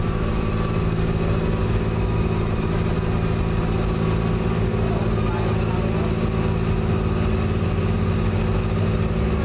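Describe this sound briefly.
Heavy diesel engine of road paving machinery running steadily at constant speed: an even, unchanging hum made of several low steady tones.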